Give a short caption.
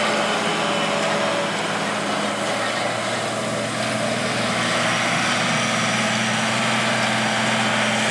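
Diesel engine of an International tractor running steadily under load while pulling a seed drill.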